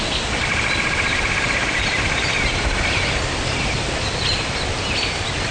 Birdsong in the late afternoon on the Tree Trail, Lost Bridge West State Recreation Area
Indiana, United States of America, 17 October 2020